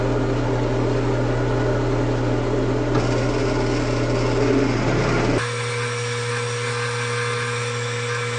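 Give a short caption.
Bench drill press running, a letter I twist drill boring tapping-size holes for an M8 thread through a small angle plate clamped in the vise: a steady motor hum with a few fixed tones. It changes abruptly several times where the footage is cut.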